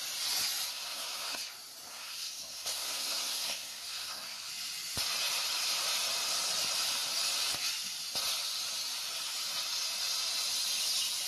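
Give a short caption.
Handheld plasma cutter cutting through car-body sheet metal: a steady hiss of the air-plasma arc, stopping briefly a few times as the torch is lifted and restarted.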